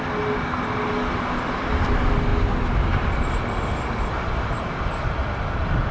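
Boeing 737-800's CFM56 jet engines running on the runway at the start of the takeoff. A steady jet roar whose low rumble grows louder about one and a half seconds in as the engines spool up.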